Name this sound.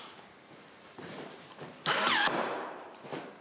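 staple gun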